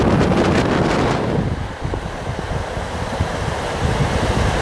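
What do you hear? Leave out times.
Passenger train running at speed, heard from a carriage window: a steady rumble of wheels on rail mixed with wind rushing over the microphone, with scattered clicks.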